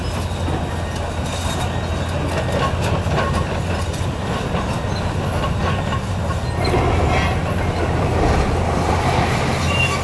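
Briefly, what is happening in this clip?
Long-reach demolition excavator's diesel engine running steadily under load while its demolition jaws crunch and tear a concrete slab.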